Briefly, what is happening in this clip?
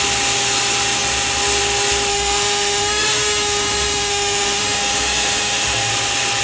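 Steady whir of a running electric motor with a hum held at two pitches, wavering slightly a couple of times.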